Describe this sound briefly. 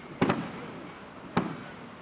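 Professional fireworks display.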